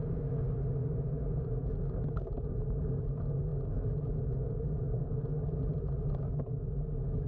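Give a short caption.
Steady, loud rumble of riding noise from a bicycle ride: wind and road rumble picked up by the camera's microphone while riding.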